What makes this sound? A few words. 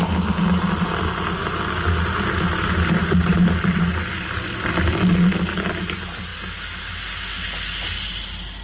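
pouring water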